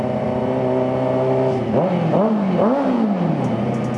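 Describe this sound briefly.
Suzuki GSX-R sport-bike engine heard from the rider's seat.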